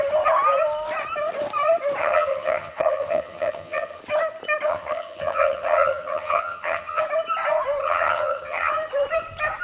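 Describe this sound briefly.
A pack of beagles baying together without pause, many overlapping voices at once, as the hounds run a rabbit's trail.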